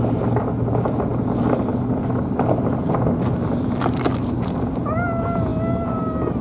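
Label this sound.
cat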